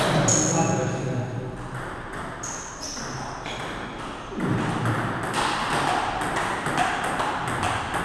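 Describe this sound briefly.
Table tennis ball clicking back and forth between bats and table in quick runs of rallies, with pauses between points. Short high squeaks come in among the strokes.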